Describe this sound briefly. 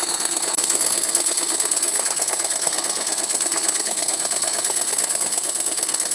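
Jensen #50 model live-steam engine running steadily under steam, with a fast, even mechanical clatter that holds steady throughout.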